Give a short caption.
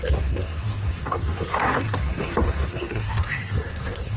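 A fishing net being hauled by hand into a wooden dugout outrigger canoe, with rustling handling noise and a few sharp knocks.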